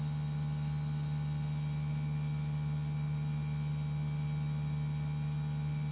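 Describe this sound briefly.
Mini-split heat pump outdoor unit running under load at about 7.6 amps, its compressor giving a steady low hum with fainter steady higher tones above it.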